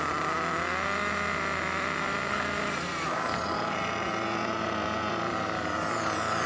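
Small nitro engine of a 1/8-scale HPI Trophy 3.5 RC buggy running at high revs close to the microphone, its whine rising and falling in pitch as the throttle changes, with a second nitro buggy running alongside.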